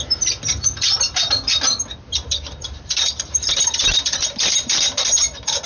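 Dry, ungreased crank handles on a milling machine's rotary table squeaking over and over as they are turned: a rapid, irregular run of short high-pitched squeals of metal rubbing on metal, wanting grease.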